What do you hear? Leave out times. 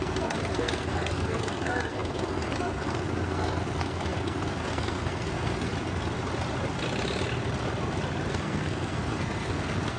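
Vintage farm tractor engines running at a slow, steady idle as several tractors drive past, with a low, even hum that holds through the whole stretch.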